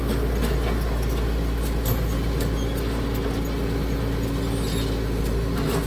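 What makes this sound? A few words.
excavator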